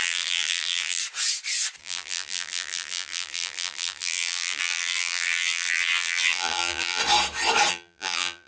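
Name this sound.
scrubbing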